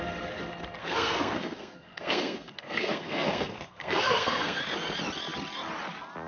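Traxxas Rustler 4x4 VXL RC truck's brushless motor and drivetrain whining in several short bursts of throttle, the pitch rising and falling with each burst. The longest, loudest burst comes about four seconds in, as the truck passes close.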